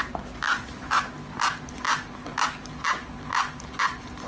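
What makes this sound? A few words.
dog chewing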